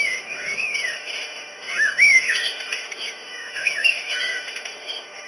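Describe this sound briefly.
Small songbirds chirping and twittering, many short overlapping calls in clusters with brief lulls between them.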